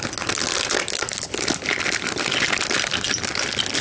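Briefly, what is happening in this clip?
Clear plastic blister packaging crinkling and crackling irregularly as it is squeezed and pulled open by hand.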